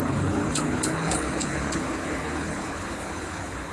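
Motor vehicle engine running nearby: a steady low rumble that fades slightly, with a few faint ticks about a second in.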